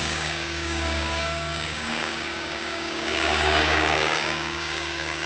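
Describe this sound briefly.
Electric SAB Goblin 570 RC helicopter flying aerobatics: a steady motor and rotor whine.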